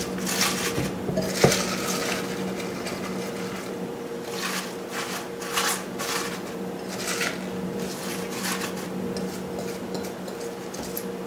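Fresh basil leaves rustling as they are pushed by hand into a plastic food processor bowl, in irregular bursts, with a few light clicks and clinks from a glass bowl and the plastic parts; the processor's motor is off. A faint steady hum lies underneath.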